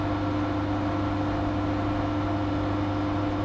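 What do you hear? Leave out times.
VL80S twin-section electric locomotive approaching with a freight train, its electrical equipment and blowers humming steadily with several held tones, growing louder as it nears.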